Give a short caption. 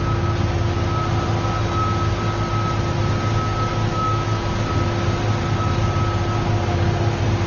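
Steady drone of construction machinery engines running.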